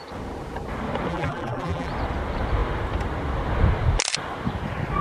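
Jet airliner engines on a takeoff roll, a SunExpress Boeing 737 heard from afar as a rushing noise that grows steadily louder. A camera shutter clicks at the start and again about four and a half seconds in.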